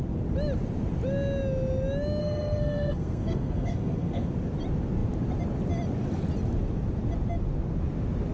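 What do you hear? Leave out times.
Surf and wind on the microphone, steady throughout.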